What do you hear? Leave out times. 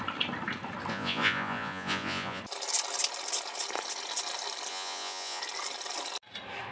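Kitchen knife chopping green chillies on a plastic cutting board: a few irregular sharp taps.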